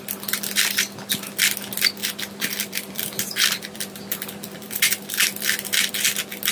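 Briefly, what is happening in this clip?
Plastic 3x3 Rubik's Cube being turned quickly by hand: a run of irregular light clicks as the layers snap round during a timed solve.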